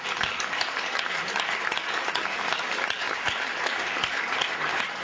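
Audience applauding steadily, with a few louder single claps close to the microphone.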